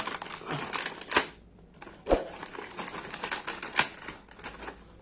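Plastic snack packet crinkling and crackling as it is opened, with a few sharp clicks.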